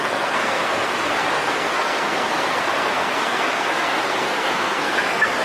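Steady rushing of a nearby mountain river or stream. A few short, high chirps come in near the end.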